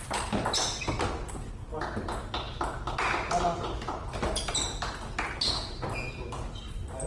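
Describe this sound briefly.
Table tennis ball clicking off bats and table in rallies, the hits coming in quick irregular runs with short pauses between points.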